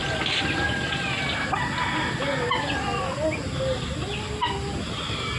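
Chickens clucking in short wavering calls, with a few sharp clinks of a plastic scoop against metal feed basins.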